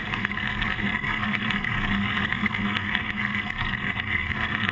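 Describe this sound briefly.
Winged micro sprint car's engine running hard and steady under racing on a dirt oval, heard from inside the cockpit, with no let-up or clear revving changes.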